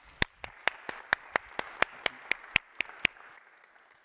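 Audience applauding a speaker, a thin spread of clapping with one set of hands close by striking sharply about four times a second; the applause dies away a little after three seconds in.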